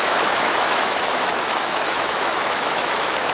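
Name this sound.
crowd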